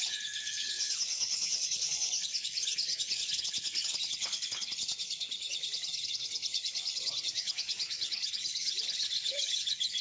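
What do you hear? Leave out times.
Lovebirds chattering in a long, unbroken, rapid high-pitched trill.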